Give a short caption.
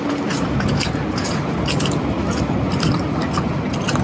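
Footsteps in fresh snow and slush: short, sharp crunches at irregular intervals over a steady low background rumble.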